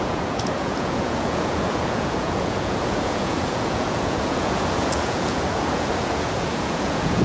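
Steady outdoor wind hiss through the trees. Near the end a gust hits the microphone with a low rumble.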